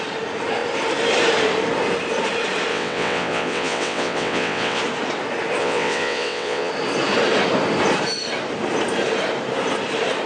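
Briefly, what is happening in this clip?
Double-stack intermodal freight cars rolling past at speed: a steady rumble and hum of steel wheels on rail, with rapid clicking over rail joints and short, high wheel squeals.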